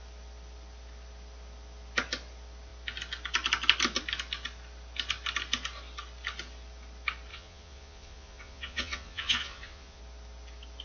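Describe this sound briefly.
Typing on a computer keyboard in short bursts of key clicks with pauses between them, and a few single sharper clicks on their own.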